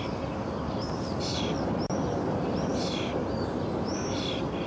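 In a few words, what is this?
bird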